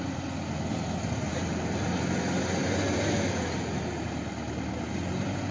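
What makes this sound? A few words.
crane engine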